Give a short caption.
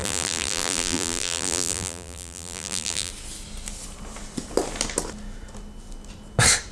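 A thick stack of paper sheets rustling and crinkling as it is handled and leafed through.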